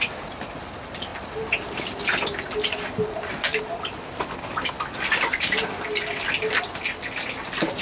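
Water splashing and dripping in a plastic basin as nutrias bathe and paddle in it: irregular small splashes and drips.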